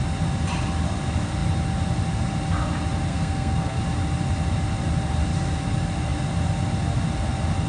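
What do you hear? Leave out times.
Steady low mechanical drone of commercial kitchen machinery with a faint steady whine, broken by a few sharp clinks and knocks of utensils.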